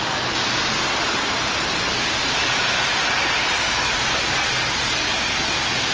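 Steady city street ambience: an even hiss of traffic on a main road, with no single sound standing out.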